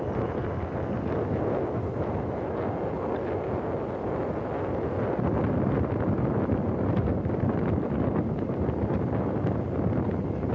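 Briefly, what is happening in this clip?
Wind buffeting the microphone of a camera moving along a road: a steady, loud rush of noise with no words.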